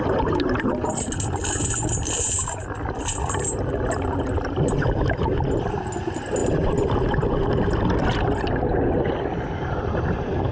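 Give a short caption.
Underwater noise around a diver working the sea floor.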